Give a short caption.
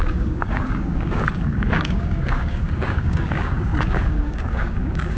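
Footsteps of a person walking on a packed gravel path.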